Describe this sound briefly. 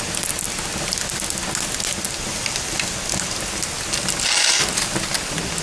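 Paper and cardboard burning in a fireplace grate, crackling with scattered sharp pops.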